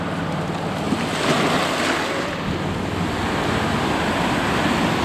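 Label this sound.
sea waves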